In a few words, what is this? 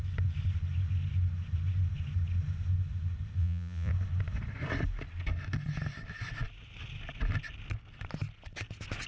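vehicle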